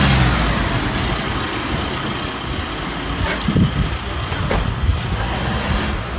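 Ambulance engines running, a steady vehicle hum, with a dull thump about three and a half seconds in and a sharp click about a second later.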